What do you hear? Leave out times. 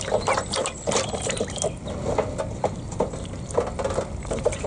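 Indian Runner ducklings splashing and paddling in a shallow tray of water.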